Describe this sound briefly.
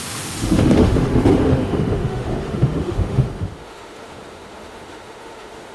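Heavy tropical-storm rain falling steadily.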